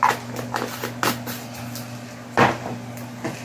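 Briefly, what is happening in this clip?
Small plastic clicks and light rattling as tablets are handled and sorted into a plastic weekly pill organizer, with two sharper snaps late on.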